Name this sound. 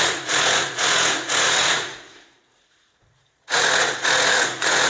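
drill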